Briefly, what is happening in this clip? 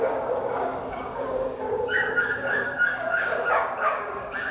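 Many kennelled dogs barking and yipping at once in a shelter kennel room, a continuous chorus with background voices.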